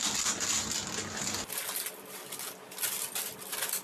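Plastic snack packet crinkling and rustling as it is handled, an irregular run of small crackles.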